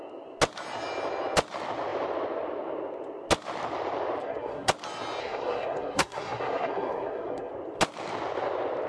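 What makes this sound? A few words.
gunshot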